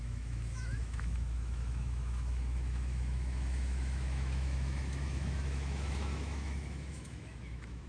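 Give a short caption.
Light crunching steps on gravel.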